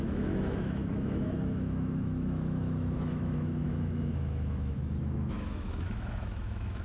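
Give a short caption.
ATV engine running at steady revs.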